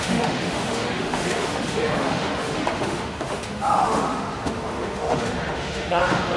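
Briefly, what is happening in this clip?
Indistinct voices of people talking in a large, echoing hangar.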